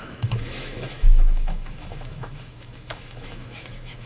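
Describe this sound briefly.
Scattered clicks and taps of thin plastic card sleeves and a rigid plastic top loader being handled as a trading card is slid in.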